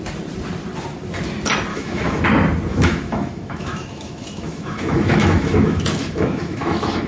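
Nail-stamping tools and plate being handled: two bouts of scraping and rubbing, about two and five seconds in.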